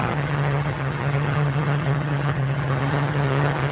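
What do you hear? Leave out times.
The twin Napier Deltic two-stroke diesel engines of a British Rail Class 55 Deltic locomotive, heard from inside the cab, running steadily.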